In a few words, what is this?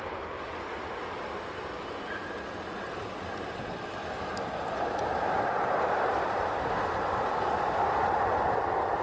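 jet airliner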